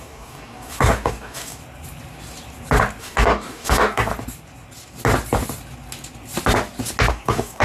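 A wheel with its tire bounced on the floor: a series of heavy thuds, about ten at irregular spacing, starting about a second in. This pushes the loose tire bead out against the rim so the tire seals enough to take air.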